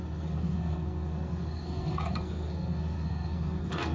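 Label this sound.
hydraulic breaker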